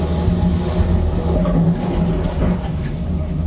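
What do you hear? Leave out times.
Steady low rumble and hum of a gondola cable car running along its rope, heard from inside the cabin, growing louder as the cabin nears a lift tower.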